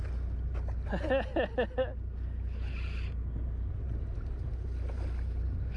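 Fishing boat's engine running with a steady low rumble, with wind on the microphone. About a second in comes a short pitched cry, repeated four times in quick succession.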